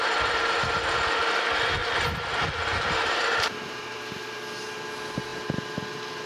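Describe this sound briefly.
Metal lathe running while a boring bar takes a light pass inside a brass bushing to enlarge the bore.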